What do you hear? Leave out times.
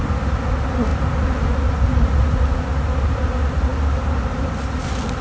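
A swarm of honeybees buzzing steadily as they forage on flour put out as a pollen substitute.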